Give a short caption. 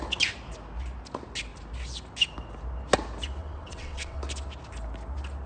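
Tennis rally on a hard court.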